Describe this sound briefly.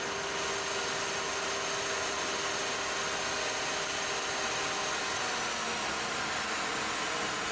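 1943 Monarch 10EE lathe running under its motor-generator drive: a steady mechanical whine made of several held tones.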